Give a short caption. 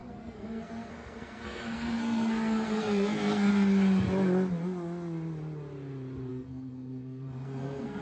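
Rally cars coming through a tarmac stage one after another, about four in turn: each engine revs hard, its pitch climbing under throttle and dropping sharply through braking and gear changes, and gets loud as the car nears and passes.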